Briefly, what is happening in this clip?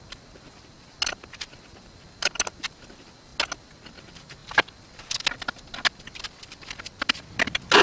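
Scattered light metallic clicks and knocks from hand work on a TV-16 lathe's chuck and the tube held in its steady rest.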